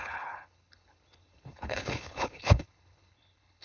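Handling noise of a camera being adjusted on a makeshift deadwood tripod: a brief rustle, then several knocks and rubs, the loudest a single thump near three seconds in.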